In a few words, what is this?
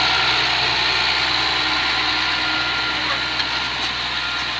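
tractor engine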